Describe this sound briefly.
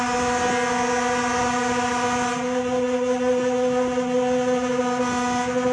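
A train horn held as one long, steady, unchanging tone while passenger coaches rush past with a rumbling wind-like noise.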